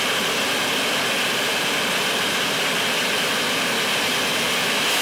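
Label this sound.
jet engine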